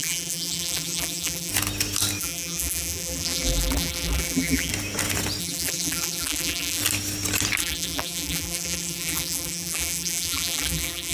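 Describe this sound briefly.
Small irregular clicks and crackles of thin bamboo strips being bent and woven by hand, over a faint steady hum.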